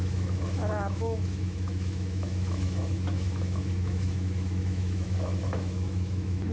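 Wooden spatula stirring and scraping grated carrots and tomato paste as they sizzle in oil in a granite-coated pot, over a steady low hum.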